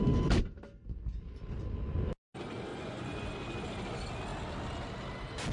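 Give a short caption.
M1 Abrams tank's gas-turbine engine.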